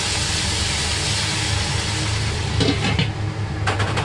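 Broccoli, pumpkin and carrot sizzling and hissing in a hot nonstick wok, with a little water just added that turns to steam. A few short metal clinks near the end as a stainless steel lid is set on the wok.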